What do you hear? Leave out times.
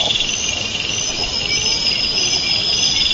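Crickets chirping in a regular repeating pattern.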